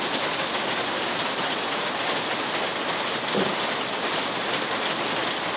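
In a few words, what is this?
rain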